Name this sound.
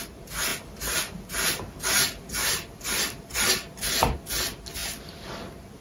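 paintbrush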